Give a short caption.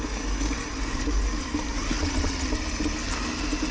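Traxxas TRX-4 RC crawler's electric motor and geared drivetrain running steadily, heard from a camera on the trailer it tows.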